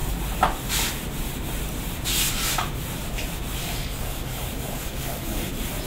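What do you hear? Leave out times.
Duster rubbed back and forth across a whiteboard, wiping off marker writing: irregular rubbing strokes.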